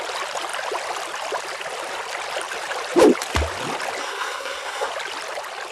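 Steady rush of running water like a flowing stream, with two brief sharp sounds about half a second apart a little past halfway; the first is the louder.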